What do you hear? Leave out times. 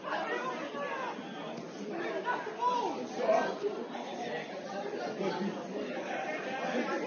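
Indistinct chatter and calls from several players and spectators at a football pitch, the voices overlapping with no clear words.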